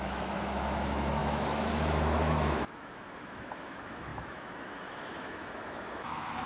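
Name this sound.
vehicle engine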